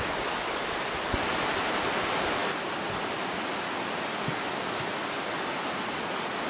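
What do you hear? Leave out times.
Rainforest ambience: a steady hiss under an even, high-pitched insect drone.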